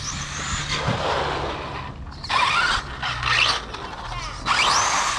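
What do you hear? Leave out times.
Electric RC car motor whining up in several short throttle bursts, each a steep rising whine over tyre noise, with a steady low rumble underneath.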